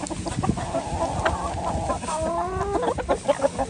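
Backyard hens clucking and calling as they feed on a flounder carcass, with a run of calls from about a second in that gets busier in the second half.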